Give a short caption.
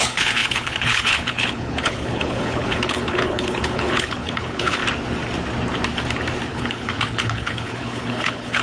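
Parchment paper crinkling and rustling, with many irregular light clicks and taps, as hands spoon filling onto a corn tortilla and roll it into a taquito on a paper-lined baking tray. A steady low hum runs underneath.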